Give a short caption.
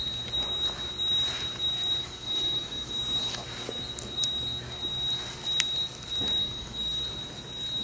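A building alarm sounding as one steady high-pitched tone, with faint scattered knocks and footsteps beneath it.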